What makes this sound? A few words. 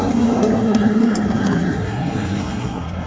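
passing car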